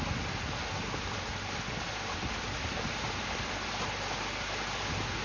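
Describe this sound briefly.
Steady noise of a boat under way on open water, with wind buffeting the microphone in uneven low rumbles.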